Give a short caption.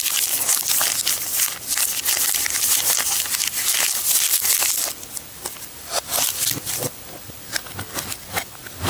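Plastic snack wrapper of a Kinder Cereali bar crinkling, rustling and tearing in the hands.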